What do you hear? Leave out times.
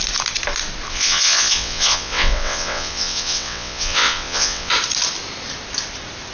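Small clicks, taps and scrapes of AA batteries being pried and pulled out of a small plastic transistor radio's battery compartment with a folding knife blade and fingers.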